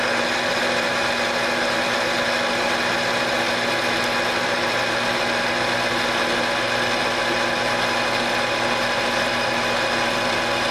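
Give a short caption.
Grizzly G4003G metal lathe running steadily while the turning tool cuts along the bolt's shank.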